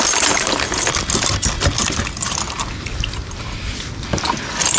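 Water dripping and sloshing with scattered small irregular clicks and knocks of hands and gear, as a freshly caught white perch is handled and clipped onto a stringer.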